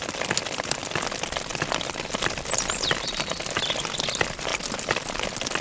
The Lozere Mounts. Early on the morning, slowly the sun is awakening. I'm shivering because of cold. This is a small stream, with a large part completely frozen.